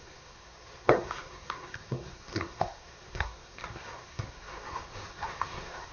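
Knife cutting through soft dough and tapping on the work surface, with dull thuds as the dough portions are set down: a handful of irregular soft knocks, the loudest about a second in.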